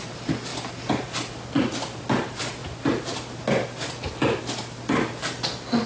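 Hands tapping alternately on the shoulders and back down on a foam exercise mat during plank shoulder taps: soft, faint taps about every two-thirds of a second.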